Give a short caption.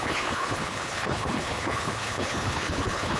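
Express passenger train running at speed, heard from an open coach door.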